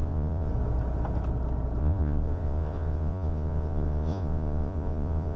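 Truck's engine and road noise while driving: a steady low rumble.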